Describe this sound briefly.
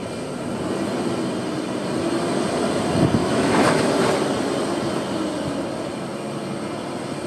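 Diesel engine of a fully loaded Hino 500 truck running steadily at low speed.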